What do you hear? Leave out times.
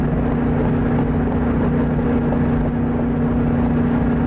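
Steady engine and tyre noise inside a car cruising on a highway, played back at double speed so the hum sits higher than normal.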